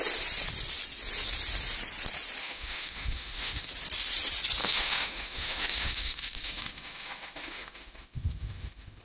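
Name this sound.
footsteps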